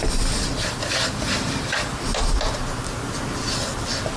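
Light scratchy rubbing of a paintbrush working panel-line wash over a plastic model kit, with a few small clicks and taps from handling the model and bottle. The sharpest click comes about two seconds in.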